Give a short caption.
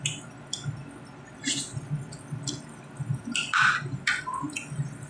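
Chayote and egg simmering in a frying pan: scattered pops and small crackles from the bubbling sauce.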